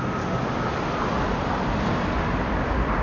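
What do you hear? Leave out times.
Steady traffic rumble and road noise.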